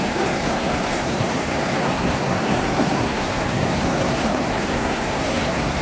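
Fast-flowing floodwater rushing down a street: a steady, even rush of water noise.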